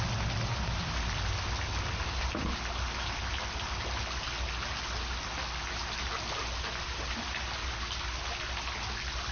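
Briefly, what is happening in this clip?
Heavy-nap paint roller on an extension pole rolling water-thinned paint onto a stucco wall: a steady wet crackle.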